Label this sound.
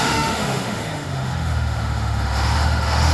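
truck engine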